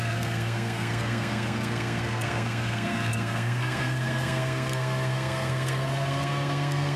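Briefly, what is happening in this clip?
Small motorboat's engine running steadily under way, over a constant rush of wind and water noise.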